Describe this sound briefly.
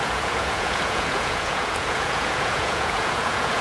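Boise River in spring flow, rushing and splashing through a shallow riffle around a half-submerged log: a steady, even rush of water.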